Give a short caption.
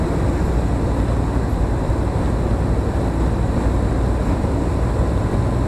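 Cabin drone of the Comco Ikarus C42C microlight's engine and propeller in flight on approach, a steady low, noisy hum with the wind of flight.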